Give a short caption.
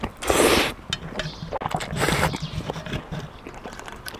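A person slurping instant ramen noodles.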